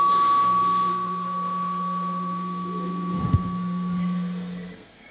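Two steady, held tones, a high one fading away and a low hum joining it about half a second in, with one soft knock in the middle. Both stop about four and a half seconds in, leaving near silence.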